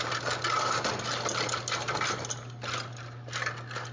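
Dense, irregular clicking and rattling of a Dutchess dough divider head's plungers knocking against the skeleton plate and one another as the plate is fitted down over them, over a steady low hum.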